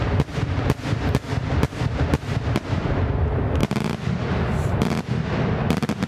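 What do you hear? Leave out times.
Daytime fireworks.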